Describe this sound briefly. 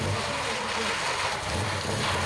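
Ford Falcon's straight-six engine revving up and down again and again as the car spins doughnuts, over a steady hiss of tyres churning loose dirt.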